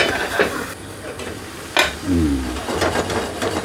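Metal pot lids and cookware clinking and knocking on a gas stove: a few sharp clanks, the loudest about two seconds in, with lighter clatter after it.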